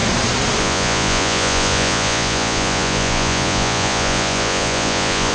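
Indoor water park ambience: a steady rush of running water that never lets up.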